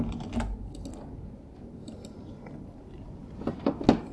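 A few soft clicks and knocks over quiet room tone: two muffled knocks near the start and a short cluster of sharper clicks near the end, the last one the loudest.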